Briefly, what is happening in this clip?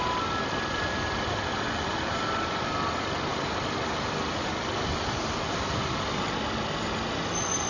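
Road traffic noise.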